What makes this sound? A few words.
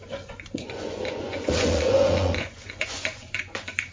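curtain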